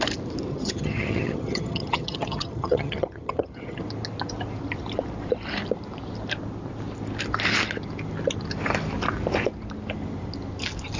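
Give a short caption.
A German Shepherd–Kelpie cross dog chewing raw turkey, with irregular bites and sharp crunches.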